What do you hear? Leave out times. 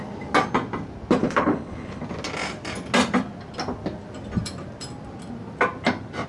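Irregular clicks, knocks and short scrapes of tools and a wooden board being handled and clamped on a workbench.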